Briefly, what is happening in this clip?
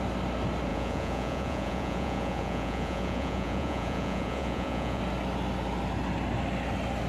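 Heavy diesel construction machinery running steadily at a continuous flight auger piling site: the piling rig and the concrete pump truck's engines, a constant low engine drone.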